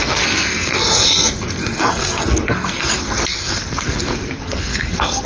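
Close-miked mouth sounds of a man eating a sauce-glazed chicken leg: wet chewing, lip smacking and tearing bites, with a few sharp clicks scattered through.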